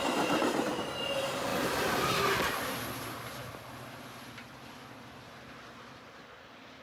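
Metra commuter train of bilevel cars passing close at speed, a loud rolling rumble and clatter of steel wheels on rail. About two seconds in, it gives way to a quieter train rumble that fades away.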